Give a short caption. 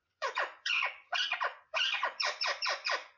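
Indian ringneck parakeet calling.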